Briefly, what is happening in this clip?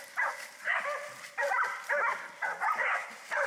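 A young hog dog bay-barking at a wild hog it has stopped: fast, steady barks in long runs.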